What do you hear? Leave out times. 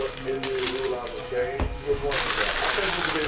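Foil trading-card pack wrappers crinkling and being torn open, in several bursts of crackling rustle.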